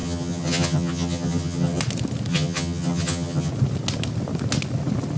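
Wood logs burning in a fireplace: sharp crackles and pops at irregular intervals, a few each second, over a low, steady rush of flames.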